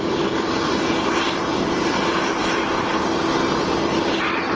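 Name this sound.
aircraft turbine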